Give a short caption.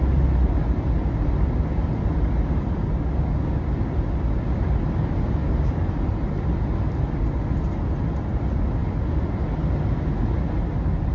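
Jeep Wrangler driving at road speed, heard from inside the cabin: a steady low rumble of engine and tyre noise.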